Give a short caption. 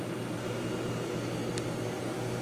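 Steady low hum of room background noise.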